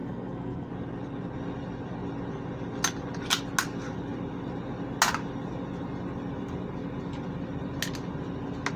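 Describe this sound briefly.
Scattered clicks and taps of makeup containers and plastic cases being handled, in small clusters, over a steady low hum.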